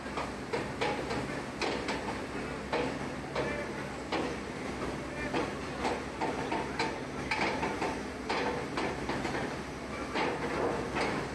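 Irregular sharp knocks, one or two a second, like hammer blows, over a steady background hum of machinery.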